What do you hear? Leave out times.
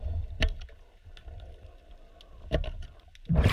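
Metal hand scraper scraping marine growth off a boat's propeller shaft and hub underwater, heard as many sharp irregular clicks and scratches over a low rumble.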